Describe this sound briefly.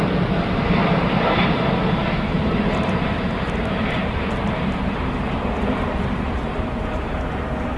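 Departing twin-engine widebody jetliner climbing out overhead.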